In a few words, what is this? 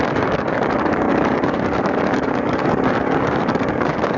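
motorcycle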